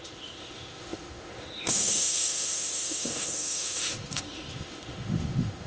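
Air hissing out of a lawn tractor tire through the puncture as the plug insertion tool is worked in the hole: a sudden loud hiss about two seconds in that lasts about two seconds, easing slightly, then cuts off. Escaping air is the sign that the hole is not yet sealed by the plug. A few light clicks and handling knocks follow.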